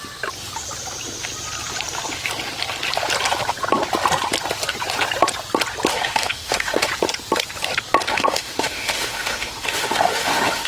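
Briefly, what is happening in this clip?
Wooden pestle pounding chili-herb sauce in a wooden mortar.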